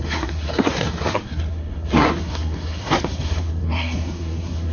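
Rustling and knocking of a nylon dry bag being rummaged through for pliers, in short bursts, over a steady low rumble.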